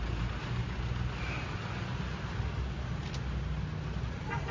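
Steady low rumble of motorbike engines in slow street traffic. A voice starts near the end.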